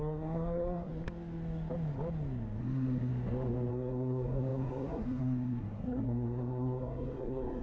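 Kawasaki ZX-10R superbike's inline-four engine, heard from the rider's seat. It revs up, eases off with a falling pitch about one and a half seconds in, then runs steadily at low road speed, with a slight rise near the end and a brief click about a second in.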